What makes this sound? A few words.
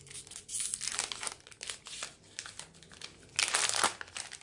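candy wrapper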